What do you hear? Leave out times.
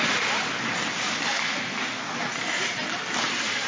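Ice hockey play in a rink: a steady din of skates and sticks with repeated sharp knocks of sticks, puck and boards.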